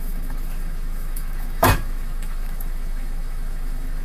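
A tarot deck being shuffled by hand: one sharp snap of the cards just under two seconds in, followed by a few faint light ticks, over a steady low hum.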